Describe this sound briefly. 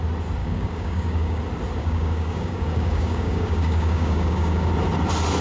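Class 159 Sprinter diesel multiple unit passing along the platform, its underfloor diesel engines running over the rumble of its wheels on the rails, with high squealing tones from the wheels.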